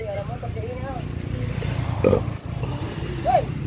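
Scattered short voice sounds over a steady low engine hum, like a vehicle running close by.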